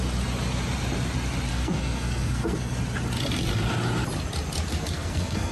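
A motor engine running with a low steady rumble that thins out after about two seconds, then a louder rush of noise for about a second, followed by scattered clicks.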